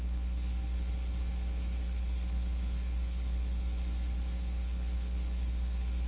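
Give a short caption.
Steady low electrical mains hum with a ladder of higher overtones and faint hiss, and no programme audio on the feed.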